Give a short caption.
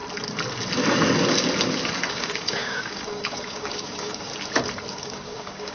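African elephant drinking, squirting water from its trunk into its mouth.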